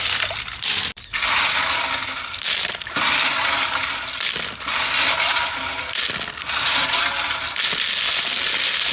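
Live snails being washed by hand in a basin of water: shells clattering and grinding together with splashing, in surges about every two seconds, the last one longer and cutting off sharply near the end.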